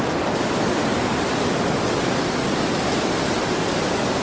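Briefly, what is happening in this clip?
Steady rushing wind.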